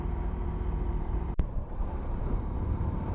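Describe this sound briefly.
Motorcycle engine running steadily under load in third gear while climbing a steep hill, labouring to pull up the grade, with road and wind rumble.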